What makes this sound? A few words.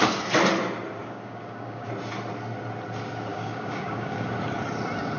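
steel sheets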